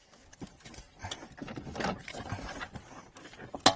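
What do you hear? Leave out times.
Irregular rustling and knocking as plastic snack packets and other items are handled and shifted in a cramped under-sink cabinet, with the camera bumping about.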